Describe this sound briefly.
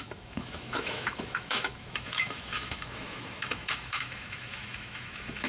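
Sharp plastic clicks and clacks from a Panasonic RQ-V51 portable cassette player being handled: its transport keys pressed and released and its cassette door snapped shut. The clicks come singly and in pairs.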